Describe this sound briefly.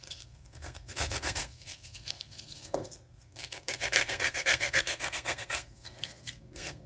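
Medium/coarse hand nail file rasping over a sculpted acrylic piece: runs of quick back-and-forth filing strokes, with short pauses between runs.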